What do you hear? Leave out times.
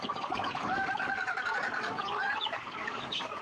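A flock of chickens clucking and calling continuously, many birds overlapping, with scattered short clicks among the calls.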